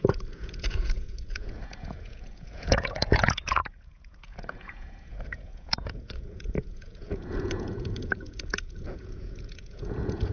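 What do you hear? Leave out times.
Water sloshing and gurgling against a camera underwater, with scattered sharp clicks and knocks.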